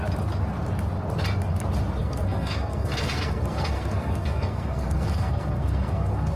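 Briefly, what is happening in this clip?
City bus heard from inside the cabin while under way.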